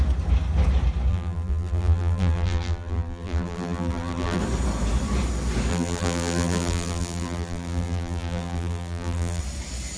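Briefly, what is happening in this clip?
XR700 single-shaft industrial shredder running under load, shredding books: a heavy steady low hum under uneven grinding.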